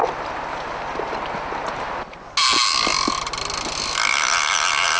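Fly reel's click-and-pawl drag buzzing loudly as a hooked Atlantic salmon pulls line off it, starting suddenly a little over halfway in and changing pitch about a second and a half later. A few faint knocks come just before.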